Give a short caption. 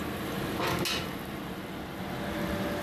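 Egg-battered stuffed zucchini frying in hot oil in a pan: a steady sizzle.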